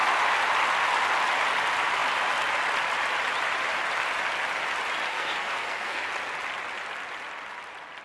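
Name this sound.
applause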